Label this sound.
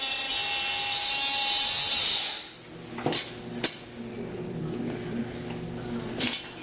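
rebar bender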